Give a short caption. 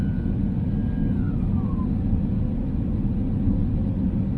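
Steady low cabin rumble of an Airbus A350-900 taxiing, heard inside the cabin.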